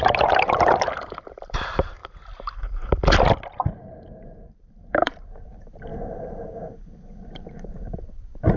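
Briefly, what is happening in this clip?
Underwater recording.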